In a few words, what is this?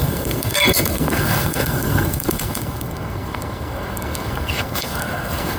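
campfire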